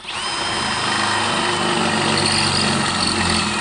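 Power drill spinning up shortly after the start, then running steadily with a 3/8-inch twist bit, enlarging a hole through double-thick steel. A steady motor whine sits over the cutting noise of the bit in the metal.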